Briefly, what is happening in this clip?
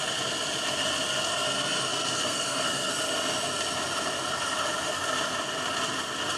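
A passing freighter's engine and propeller heard underwater: a steady, unbroken hum of several held tones over a hiss.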